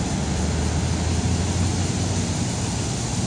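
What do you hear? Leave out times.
Steady outdoor ambience.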